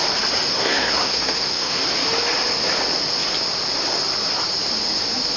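Steady outdoor insect chorus, a continuous high-pitched chirring at two high pitches.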